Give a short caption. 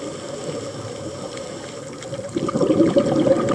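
Underwater sound through a dive camera: a steady water rush and a constant hum.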